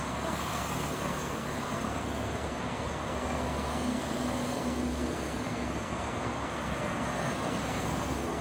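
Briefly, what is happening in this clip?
Steady noise of dense highway traffic, with car and lorry tyres and truck engines humming below.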